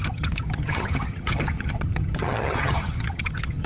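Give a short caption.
Shallow seawater sloshing and splashing around a hand moving through it, in many small splashes.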